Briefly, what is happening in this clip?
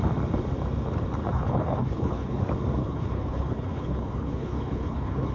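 Motorcycle riding along a road: steady engine and road noise.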